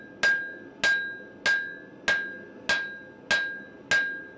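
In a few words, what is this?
blacksmith hammer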